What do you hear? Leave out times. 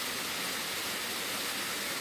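Waterfall pouring down a rock face into a plunge pool: a steady rush of falling water.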